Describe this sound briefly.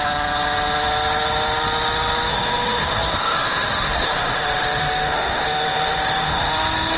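Derbi GPR125 motorcycle engine running hard at speed, heard from the swing arm.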